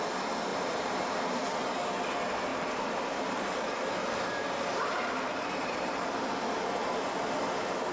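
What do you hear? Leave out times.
Robot-held orbital sander running steadily with a loud, even hiss.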